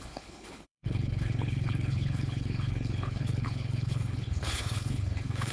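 A low, steady motor-like rumble starts about a second in and runs on without change. Over it, a woven bamboo tray scrapes twice as it is pushed onto a bamboo drying rack.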